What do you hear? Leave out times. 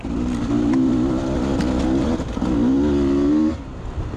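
Beta 250 RR two-stroke enduro motorcycle engine being ridden hard, its pitch rising under throttle and dropping back again and again as the rider works the throttle and gears.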